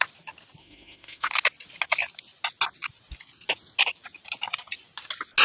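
Irregular small clicks and snaps from the bottom cover of an HP EliteBook G8 laptop being worked loose with a screwdriver and pried up at its edges, with a denser run of snaps near the end.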